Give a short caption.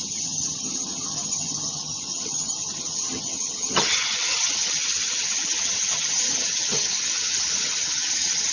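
Hot-press flex cable bonding machine hissing steadily and loudly while it presses a touch flex cable onto a phone screen.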